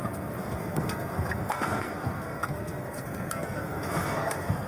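Badminton rally: several sharp racket strikes on the shuttlecock, a second or two apart, over the steady background noise of the hall.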